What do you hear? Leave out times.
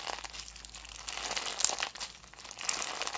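Clear slime packed with small plastic beads being squeezed, folded and stretched by hand, the beads crunching and clicking in short bursts.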